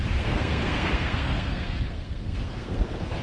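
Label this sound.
ocean waves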